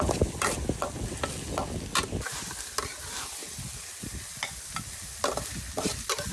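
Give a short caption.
Chopped green chilies frying and sizzling in oil in a metal wok. A metal spatula stirs and scrapes the pan.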